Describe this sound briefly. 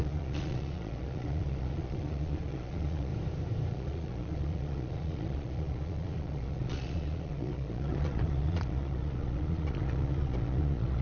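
Tractor-trailer truck's diesel engine running as it moves at low speed.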